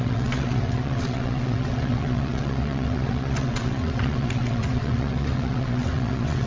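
A steady low motor hum, with a few faint snips of scissors cutting paper now and then.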